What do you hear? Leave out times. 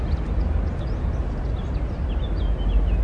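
Outdoor street ambience.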